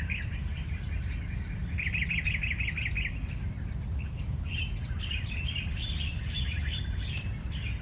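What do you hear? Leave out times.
Small songbirds chirping: many short high chirps throughout.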